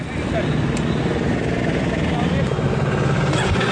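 Royal Enfield Meteor 350's single-cylinder engine running, heard close at the exhaust, its level building steadily. Near the end it settles into a slower, even idle beat.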